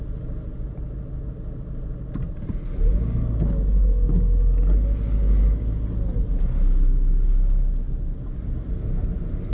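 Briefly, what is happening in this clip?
Skoda Fabia II's 1.6-litre four-cylinder common-rail TDI diesel heard from inside the cabin, running at low speed in stop-and-go traffic.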